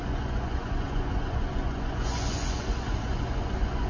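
Diesel engine of a Class 158 diesel multiple unit idling steadily at the platform, with a short hiss of air from its air brakes about two seconds in.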